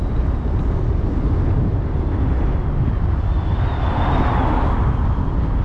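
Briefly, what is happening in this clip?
Steady wind and road rumble on a bicycle-mounted camera while riding.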